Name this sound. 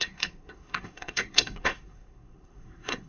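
hand tools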